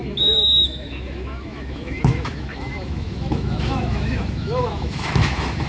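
A referee's whistle blows briefly, a steady high tone about half a second in, signalling the serve. A little over two seconds in comes one sharp slap of a hand serving the volleyball, followed by faint voices of players and onlookers.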